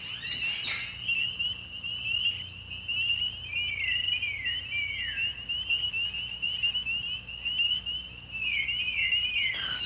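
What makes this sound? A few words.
animal chorus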